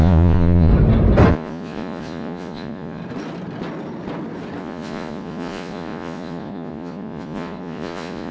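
Freight train wagons rolling past close by, their steel wheels clacking over rail joints above a steady rolling rumble. A louder, deeper rumble fills the first second and a half, then drops off suddenly.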